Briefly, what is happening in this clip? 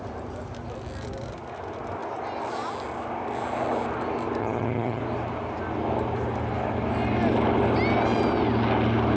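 A diamond formation of piston-engined warbirds (a B-25 Mitchell, a Hawker Sea Fury, a Spitfire replica and a Grumman F7F Tigercat) flying past.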